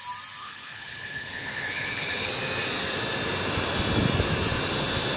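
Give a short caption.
Electric motor of a homemade wood lathe switched on and spinning up.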